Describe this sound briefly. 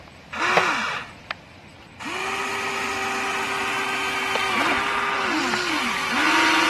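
Electric motors of a Huina radio-controlled scale excavator whining as it works its arm and bucket, starting and stopping over and over, the pitch sagging each time a motor stops.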